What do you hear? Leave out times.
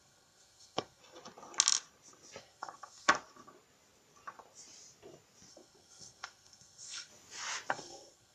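Small plastic Littlest Pet Shop toy figures being handled and set down on a wooden floor: a scatter of light clicks and knocks with soft rustling between them.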